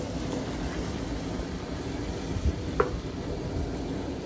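Shrimp sizzling steadily as they fry in hot butter in a pan, stirred with a wooden spoon; one sharp clink about three seconds in.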